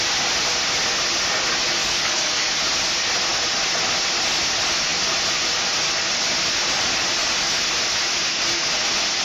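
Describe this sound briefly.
Two-inlet belt-driven corn sheller running steadily while cobs are fed through it and shelled, giving a loud, even rushing whir with a faint hum underneath.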